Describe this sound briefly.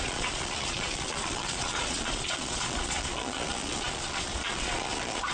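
Pigs eating from bowls: faint, irregular clicks and chewing sounds as they feed.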